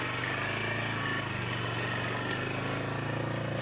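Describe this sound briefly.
Four-wheeler (ATV) engine running under load as it drives out of a ditch carrying a deer.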